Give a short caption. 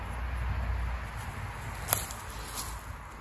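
A knife cutting a clump of chicken-of-the-woods shelf fungus from the base of a dead tree while it is pulled free by hand, with handling rustle.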